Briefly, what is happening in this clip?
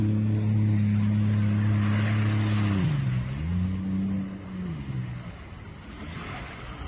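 Jet ski engine running at a steady speed, with water spray hissing.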